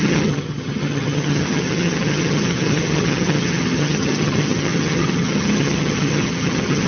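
Very heavy rain pouring down, a dense, steady rush that dips briefly a little under half a second in.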